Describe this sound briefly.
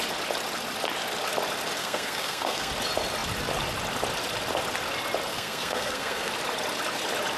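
A steady hiss like running water, with scattered sharp clicks of heeled footsteps on wet cobblestones and a couple of brief low rumbles.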